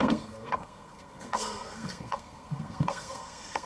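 A series of light knocks or taps, about one every second, over a low steady background, with a sharper, louder knock just after the start.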